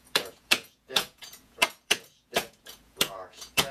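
Clogging taps on the soles of dance shoes striking a plywood floor: a run of sharp clicks, two or three a second, as the dancer steps a right-foot triple-step sequence of repeated steps ending in a rock step.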